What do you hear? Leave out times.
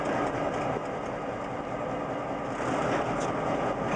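CN diesel locomotives rolling slowly past on the rails, a steady rumble of engines and wheels.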